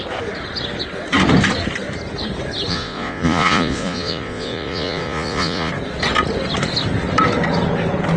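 Small birds chirping faintly and repeatedly, with a few brief noises and one sharp click near the end.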